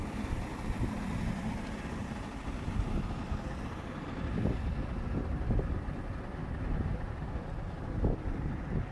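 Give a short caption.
Wind buffeting an action-camera microphone on a small fishing boat in open, choppy water: a dense, steady low rumble with a few brief thumps.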